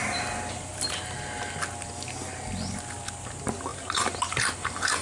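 A cat chewing a piece of fried potato: a run of small crunches and clicks starting a little over halfway through.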